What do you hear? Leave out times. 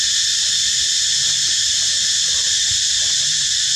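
Steady chorus of insects: a continuous high-pitched drone at an even level.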